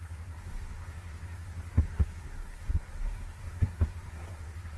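Two quick double-clicks of a computer mouse, the pairs about two seconds apart, over a steady low hum.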